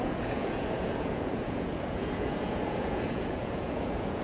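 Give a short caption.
Steady background hubbub of a busy indoor shopping mall, with distant voices blending into a continuous low noise.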